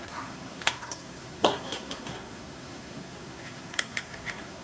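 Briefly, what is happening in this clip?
Small plastic parts and a circuit board being handled and fitted into a plastic case on a hard tabletop: scattered irregular clicks, taps and light scrapes.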